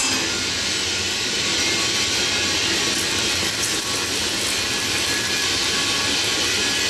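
Stick (shielded metal arc) welding on steel plate: the electrode's arc gives a steady crackling hiss, with a short sharp crack near the start.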